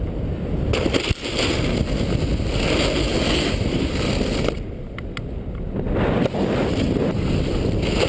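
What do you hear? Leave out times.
Loud wind rushing over a moving camera's microphone, mixed with a snowboard scraping and sliding over snow on a big jump. The noise changes abruptly a few times between separate shots.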